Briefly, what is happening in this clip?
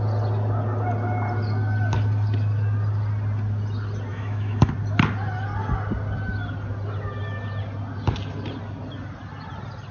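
Footballs being kicked and saved in a shot-stopping drill.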